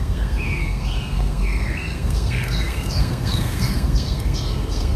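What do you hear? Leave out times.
Birds chirping in quick, short notes over a steady low rumble of outdoor background noise.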